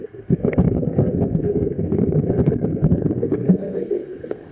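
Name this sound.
scuba bubbles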